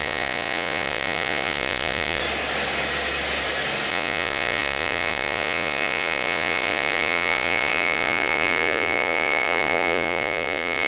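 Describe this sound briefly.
Jet airliner engines running steadily, with a broad rush and a thin high whine.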